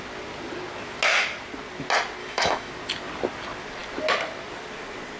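Metal fork and spoon clinking and scraping against a ceramic plate: about half a dozen short clinks, the loudest about a second in.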